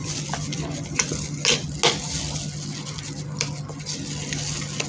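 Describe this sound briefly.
A metal spoon stirring thick lotion in a bowl: wet squelching and scraping with quick clicks against the bowl.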